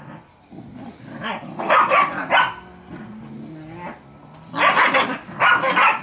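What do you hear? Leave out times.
A group of puppies barking and yipping in quick, repeated bursts as they play-fight and sort out dominance.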